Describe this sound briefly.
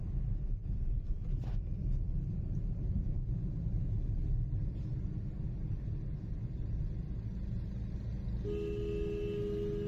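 Steady low road and engine rumble heard from inside a moving car.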